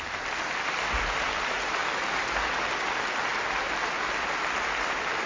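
Theatre audience applauding steadily at the end of a ballet number.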